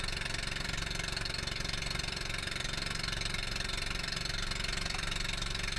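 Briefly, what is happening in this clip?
Outrigger fishing boat's engine running steadily with an even drone.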